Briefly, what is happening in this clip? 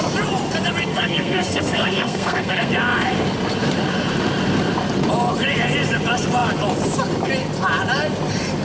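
Voices from a stand-up comedy recording, over a steady car rumble while driving.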